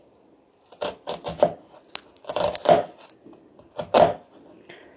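Sharp kitchen knife slicing down through a halved onion onto a chopping board: a handful of separate crisp cuts with a tap of the blade on the board, beginning about a second in. These are the close lengthwise cuts made short of the root, the first stage of dicing the onion.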